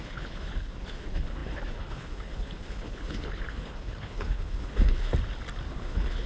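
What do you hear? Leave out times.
Kayak paddle strokes dipping and splashing in calm water, with water lapping at the hull over a steady low wind rumble on the microphone.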